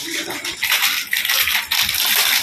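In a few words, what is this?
plastic packet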